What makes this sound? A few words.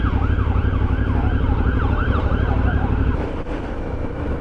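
siren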